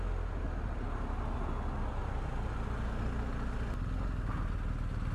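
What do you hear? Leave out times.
BMW R 1250 GS motorcycle's boxer-twin engine running steadily under way, heard from the bike.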